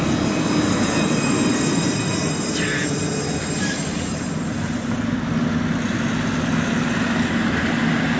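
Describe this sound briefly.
Alstom Citadis low-floor trams running past on their rails, a steady noise of motors and wheels mixed with street traffic.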